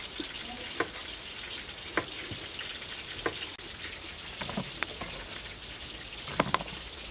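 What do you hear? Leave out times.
Kitchen knife cutting peeled wax gourd on a wooden cutting board.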